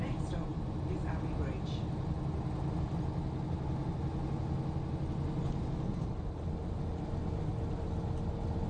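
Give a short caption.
Inside a moving double-decker bus: its diesel engine droning low and steady along with road and cabin noise, the engine note shifting now and then as it changes speed.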